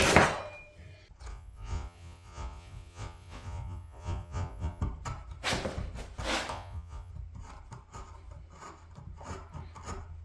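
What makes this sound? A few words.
chisel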